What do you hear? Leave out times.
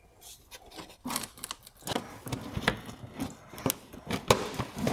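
Scattered plastic clicks, knocks and scraping as push-in plastic clips are pried out and the plastic inner wheel-arch liner is worked free.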